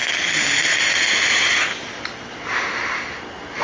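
A click, then an e-cigarette's rebuildable dripping atomizer (a Bonza RDA) firing for about two seconds as it is drawn on: the coil hisses and sizzles through freshly dripped, wet cotton. About two and a half seconds in comes a softer hiss of the vapour being breathed out.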